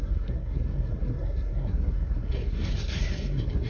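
Steady low hum of a car idling, heard from inside the cabin. From about halfway through, a paper napkin rustles softly.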